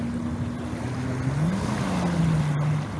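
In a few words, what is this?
waves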